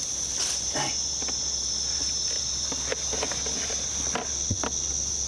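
Steady, high-pitched chorus of night insects, with scattered light knocks and rustles as a boa constrictor is lifted out of a plastic tub.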